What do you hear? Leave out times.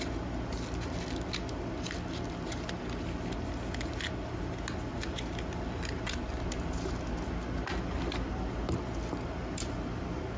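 Small cardboard box and plastic propeller packet being handled: light rustling and scattered small clicks.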